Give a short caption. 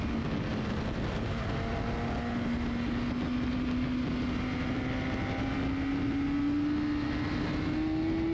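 Sport bike engine pulling at high revs on a race track, heard onboard.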